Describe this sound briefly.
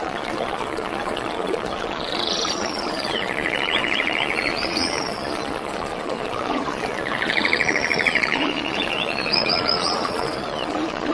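Steady rush of water from a rocky mountain stream and waterfall.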